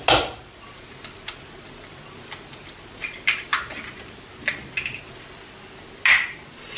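An egg is cracked on the rim of a plastic blender beaker: two sharp taps, then faint scattered clicks of the shell being handled. A louder knock comes about six seconds in, and another near the end.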